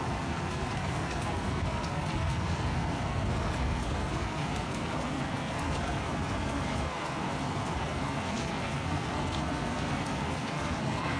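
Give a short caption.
Steady heavy rain falling, an even hiss with a few scattered drip ticks.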